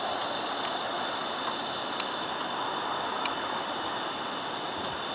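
Angle-wing katydid (Microcentrum) ticking: a rapid run of faint, high clicks starts about two seconds in and stops shortly before the end. A few louder single clicks come before it. Underneath are a constant high steady tone and a broad background rush.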